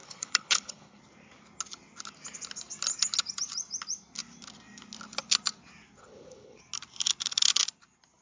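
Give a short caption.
A bird singing in the background, three runs of quick repeated high chirps, over scattered light clicks and taps of metal engine parts being handled.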